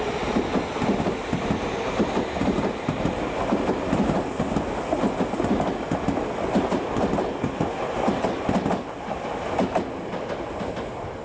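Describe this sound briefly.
Tokyu 2000 series electric train pulling out of the station.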